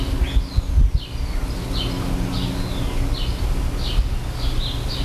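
A small bird chirping over and over, short high chirps about twice a second, over a steady low rumble, with a brief low thump about a second in.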